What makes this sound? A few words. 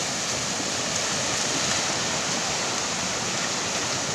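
flood water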